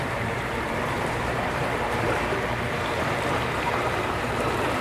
Allée de Barcelone, Toulouse, France - water Sound Lock Boat
water Sound, Lock, trafic Sound road